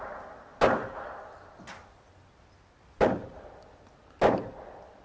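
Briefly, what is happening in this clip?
A hammer striking wooden roof-truss framing.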